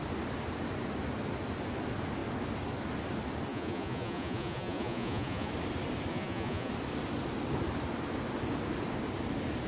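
Steady rushing of a waterfall, an even roar with no rise or fall.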